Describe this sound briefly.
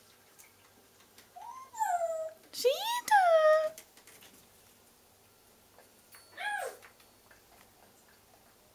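Congo African grey parrot calling in separate bursts.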